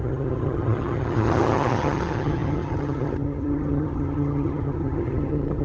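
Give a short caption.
Wind rushing over the microphone of a camera riding on a road bike.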